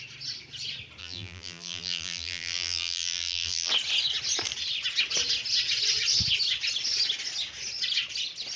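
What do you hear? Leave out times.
Many small birds chirping.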